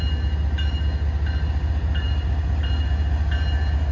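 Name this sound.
freight train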